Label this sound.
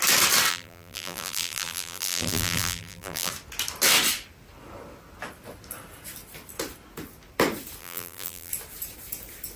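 dough handling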